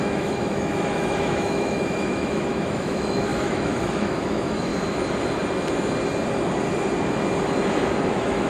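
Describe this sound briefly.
Twin Pratt & Whitney PW4000 turbofan engines of an Airbus A330-223 at takeoff power during the takeoff roll: a continuous jet roar with a steady whine over it. It grows gradually louder as the airliner accelerates toward the camera.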